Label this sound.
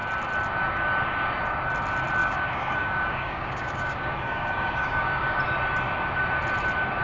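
aircraft engine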